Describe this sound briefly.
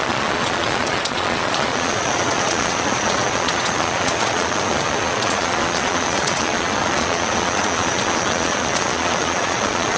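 Steady heavy rain: an even, dense hiss with scattered sharp drop ticks and no thunder.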